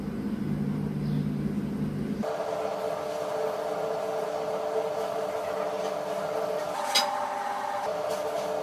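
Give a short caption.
Steady low mechanical hum.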